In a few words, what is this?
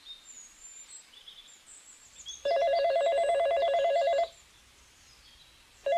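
mobile phone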